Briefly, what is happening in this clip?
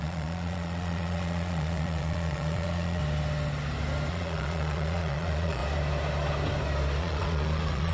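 Heavy diesel engine of earthmoving machinery running steadily under load, its pitch stepping up and down several times as the engine speed changes.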